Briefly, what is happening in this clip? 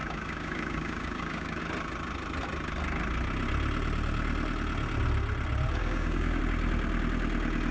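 Land Rover 110's engine running under way, heard from inside the cab, its note stepping up and down several times with changes of speed and gear.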